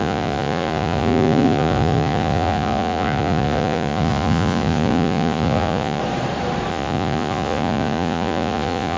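A steady, noisy hum with a thin, unchanging whine running through it, and faint murmured voices about one to two seconds in.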